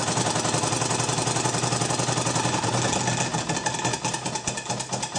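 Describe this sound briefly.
Live-steam 1:10 scale Markie plough engine model running fast, its rapid even beats making a steady mechanical rhythm.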